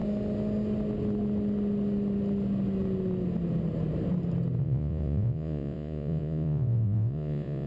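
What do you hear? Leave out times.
Lotus Elise SC's supercharged four-cylinder engine heard from inside the cabin at speed on track.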